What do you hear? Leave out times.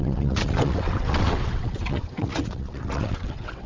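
Wind buffeting the microphone and sea water washing against a small boat's hull, a steady low rumbling noise. Scattered knocks and rustles come from the line and the boat being handled.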